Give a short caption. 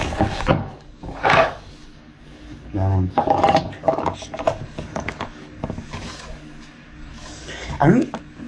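Handling noise from a camera being picked up, moved and set down.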